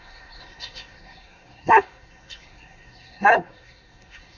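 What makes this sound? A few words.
dog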